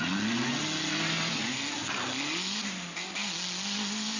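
Off-road race engines revving hard as the vehicles drive through mud, the pitch rising and falling again and again, then one engine held at steady high revs from about three seconds in.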